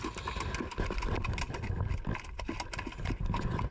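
Rapid, irregular knocks and thumps in a small boat, over a low rumble.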